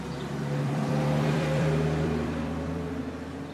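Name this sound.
ambience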